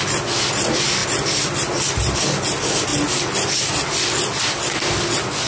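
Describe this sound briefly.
Large dressmaker's shears cutting through fabric along a paper pattern.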